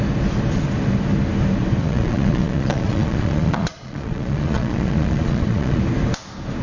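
Steady machine hum throughout, with two sharp clicks about three and a half and six seconds in, each followed by a brief drop in level.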